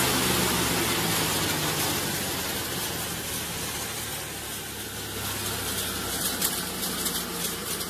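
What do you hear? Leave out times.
Grain-crushing machine running steadily, with a hum and a rushing noise as it grinds grain into fine meal.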